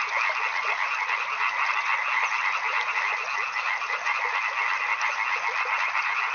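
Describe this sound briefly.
Many frogs calling at once in a dense, steady chorus of rapidly pulsing calls, with no break or change.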